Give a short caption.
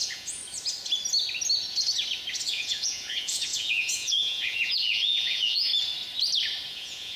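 A chorus of many songbirds singing at once, with overlapping chirps, whistles and trills; it swells louder in two busy stretches.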